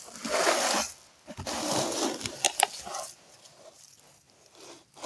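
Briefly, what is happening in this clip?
Steel milling chips rustling and crunching on a sheet of cardboard as a strong magnet is moved beneath them, making them stand up and shift.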